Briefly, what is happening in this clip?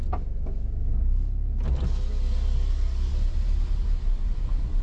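Car cabin noise while driving: a steady low engine and road rumble.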